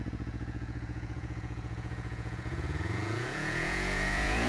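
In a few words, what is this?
motorcycle exhaust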